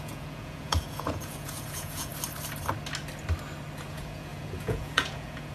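A dozen or so small, scattered clicks and taps as a hand grips and shifts a speaker tweeter's metal frame on a work mat, over a steady low hum.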